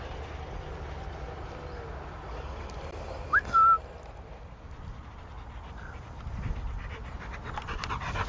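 Labrador retriever cross panting, growing louder over the last few seconds as it runs up through long grass. A brief high tone that rises and then holds, a little before halfway, is the loudest sound.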